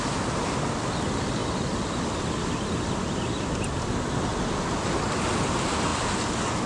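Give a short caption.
Sea surf breaking and washing over shoreline rocks, a steady rush of water noise, with wind buffeting the microphone.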